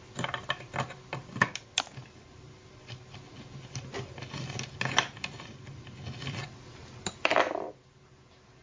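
Hand tool scraping and clicking in the bore of a small steel gear held in a vise, finishing the hole. Irregular sharp metal clicks and short scrapes, with a longer scrape near the end before it stops.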